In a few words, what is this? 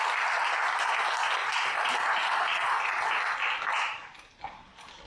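applause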